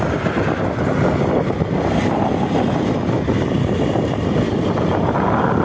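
Motorcycle riding at a steady speed: the engine running with wind rushing over the microphone, an even rumble without a break.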